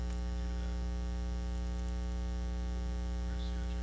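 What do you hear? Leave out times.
Steady electrical mains hum, a low buzz with many overtones.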